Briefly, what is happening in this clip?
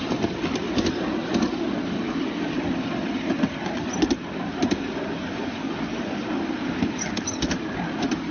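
Coal-fired 3½-inch gauge live-steam model locomotive running on a raised track: a steady running noise of engine and wheels, with frequent sharp clicks.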